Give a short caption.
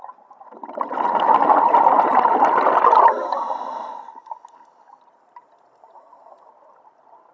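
Scuba diver breathing on a regulator.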